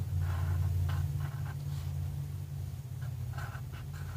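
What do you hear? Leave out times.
Pencil scratching on notebook paper in short, irregular strokes, over a steady low hum that slowly fades.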